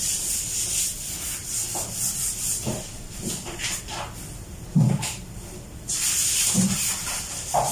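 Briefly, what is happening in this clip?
Scrubbing a bleach-soaked bathtub by hand.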